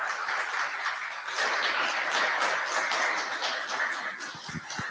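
Audience applauding at the end of a talk: a dense patter of many hands clapping that swells, holds, and fades away near the end.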